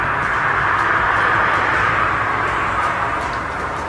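Thick protein shake pouring from a blender cup into a glass mason jar, a steady stream of liquid that eases off slightly near the end as the jar fills.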